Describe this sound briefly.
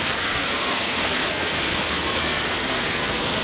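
Surf breaking on a sandy beach: a steady, unbroken wash of noise that does not rise or fall.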